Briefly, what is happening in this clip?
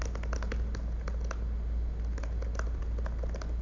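Typing on a computer keyboard: a run of quick, irregular key clicks, over a steady low hum.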